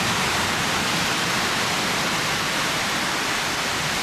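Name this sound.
wind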